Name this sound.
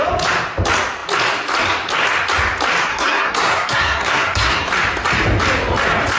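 clapping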